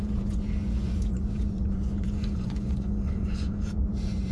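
Steady low hum of the idling truck heard from inside the cab, with quiet chewing of a breakfast wrap on top.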